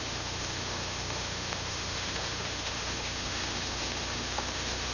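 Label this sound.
trickling water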